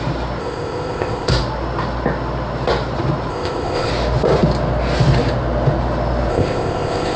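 A few sharp clicks and knocks, about four spread over several seconds with smaller taps between, as a jar of Parmesan cheese with a plastic lid is handled on a kitchen counter.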